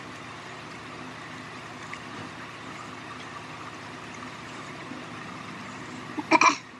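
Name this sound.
cough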